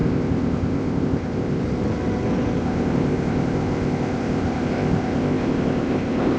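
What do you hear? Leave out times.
Yamaha FZR600R's inline-four engine running at road speed, with wind noise.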